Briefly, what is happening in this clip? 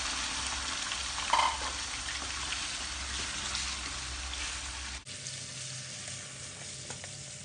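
Raw sliced meat dropped into hot oil in a wok and sizzling loudly.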